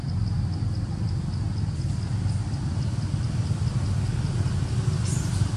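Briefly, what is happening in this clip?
Steady low rumble of an idling vehicle engine, with a faint high rhythmic pulsing over it.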